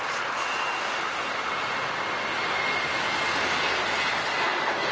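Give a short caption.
Jet airliner engines running: a steady, wide rush of noise, with a faint high tone gliding slowly down late on.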